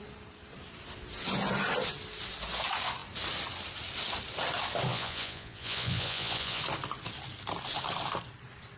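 Plastic bags rustling and crinkling in irregular bursts as they are handled and opened.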